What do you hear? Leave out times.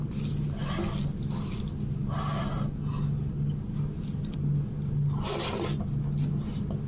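Wet squelching and squishing of a hand kneading and mixing rice with palak curry on a steel plate, in many short irregular strokes over a steady low hum.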